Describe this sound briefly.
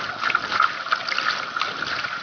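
Sprint kayak paddled at racing pace: the paddle blades splash in and out of the water in a steady rhythm over a constant rush of water along the hull.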